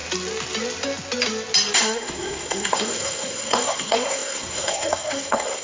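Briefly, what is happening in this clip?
Fried rice sizzling in a stone-coated nonstick wok while being stirred and turned with a spatula, with scattered scrapes and knocks of the spatula against the pan.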